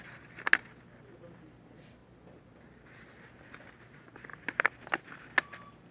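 Handling noise from a small paper cube being turned in the fingers on a table: a few sharp clicks and taps, one near the start and a cluster a little before the end. A short faint tone follows the last click.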